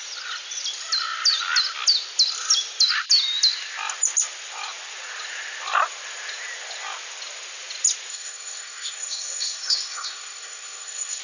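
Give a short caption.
Small birds calling and singing in short chirps and trills.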